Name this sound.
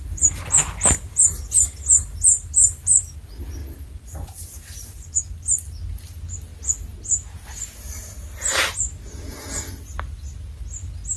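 baby bird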